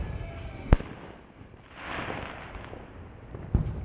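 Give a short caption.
Aerial fireworks going off: an irregular series of about fifteen sharp bangs.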